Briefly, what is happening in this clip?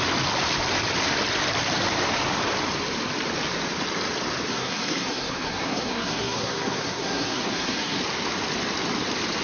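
Small mountain creek rushing and cascading over rocks close by, a steady rush of water.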